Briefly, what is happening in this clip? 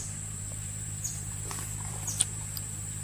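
Outdoor insect and bird ambience.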